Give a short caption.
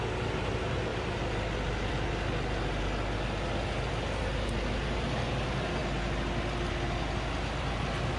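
Diesel engine of a Thaco Forland truck loaded high with acacia logs, running steadily under heavy load as it crawls up a steep dirt track.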